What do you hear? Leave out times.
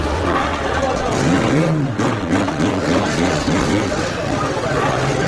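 125cc racing motorcycle engines idling and revving.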